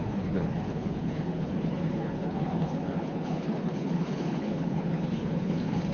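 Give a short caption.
A wire shopping trolley rolling across a hard store floor, its wheels and basket giving off a steady low rattling rumble.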